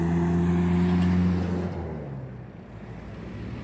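A pickup truck driving past: its engine and tyre noise swell to a peak about a second in, then fade away over the next couple of seconds.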